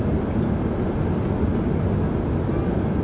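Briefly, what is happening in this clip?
Steady rushing cabin noise of an Airbus A380 on final approach in landing configuration, gear down and flaps fully extended: airflow and engine noise heard from inside beside the wing, heaviest in the low range.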